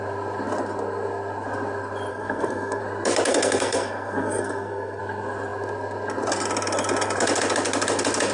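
Two bursts of rapid, evenly spaced mechanical rattling from a kiddie ride's control panel as its buttons are pressed: a short burst about three seconds in and a longer one of about two seconds near the end, over a steady low hum.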